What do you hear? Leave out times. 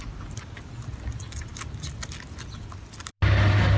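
Guinea pig chewing hay: quick, irregular crunching clicks.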